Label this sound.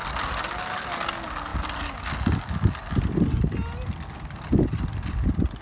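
child voice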